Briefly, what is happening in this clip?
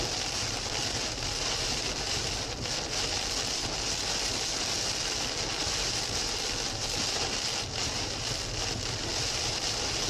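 Torrential rain pelting a moving car's windscreen and roof, heard from inside the cabin. It is a steady, dense hiss crackling with countless drop impacts.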